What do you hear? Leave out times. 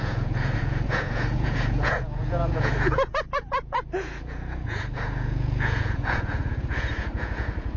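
BMW G310GS single-cylinder engine running at low speed up a rough, rocky dirt track, with small knocks from the bike jolting over stones.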